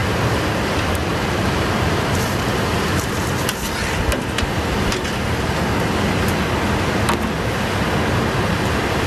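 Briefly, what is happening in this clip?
Maple sap at a rolling boil in a large wood-fired evaporator pan.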